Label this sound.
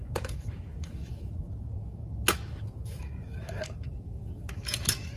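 cordless drill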